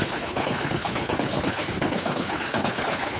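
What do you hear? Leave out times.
Passenger coaches of a passing train rushing by close alongside, heard from an open train window.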